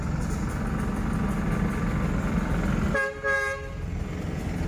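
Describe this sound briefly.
A 1978 Henschel BB 303 diesel-hydraulic locomotive running slowly.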